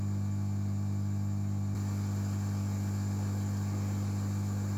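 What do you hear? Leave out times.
Hot air rework station blowing on a laptop motherboard to desolder the CD3301 chip: a steady blower hum.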